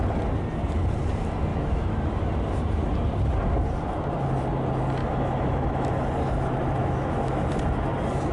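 Vehicle driving: a steady road and engine rumble, with a low steady hum coming in about halfway through.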